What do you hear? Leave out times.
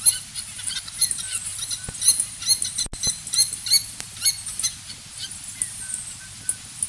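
Songbirds calling and singing: a scatter of short, high chirps and trills over a steady background hiss.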